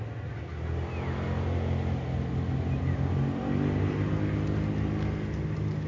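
A motor vehicle's engine running with a steady low hum, growing louder about half a second in and easing off near the end.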